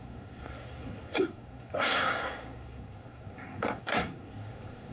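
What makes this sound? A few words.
hiccup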